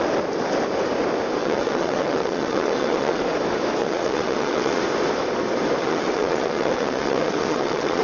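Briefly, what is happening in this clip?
Steady rushing noise of strong wind and choppy water on the camcorder microphone.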